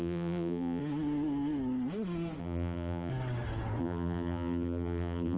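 Off-road dirt bike engine racing on a cross-country trail, held high with two quick throttle blips, then dropping to a lower, rougher pitch about halfway through before rising again near the end.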